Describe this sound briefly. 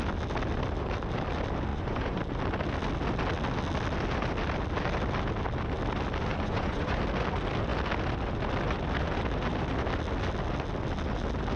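Light aircraft engine and propeller running steadily while the plane taxis on a grass strip, heavily mixed with wind buffeting on the externally mounted microphone.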